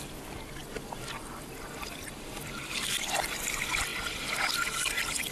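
Lukewarm milk, cream and all, poured from a steel vessel into a steel pot of starter curd to set it: a quiet, steady pouring sound with a few faint ticks.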